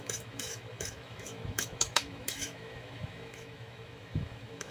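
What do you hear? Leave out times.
Metal fork clinking and scraping against a plate of noodles.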